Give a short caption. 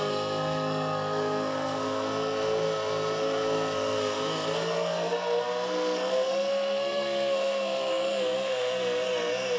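Supercharged engine of a 4WD pulling truck at full throttle, dragging a weight-transfer sled.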